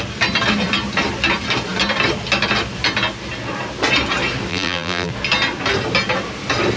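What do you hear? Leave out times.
A steam locomotive's fire being knocked out: a long steel fire iron scrapes and clatters against burning coal, clinker and grate bars in the firebox, breaking the fire down into the ash pan, in continuous irregular scraping and knocking. Under it runs a steady hiss of steam from the blower, left on to draw the fire.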